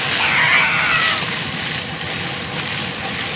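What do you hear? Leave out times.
Splash-pad fountain jets spraying and falling onto wet pavement: a steady hiss.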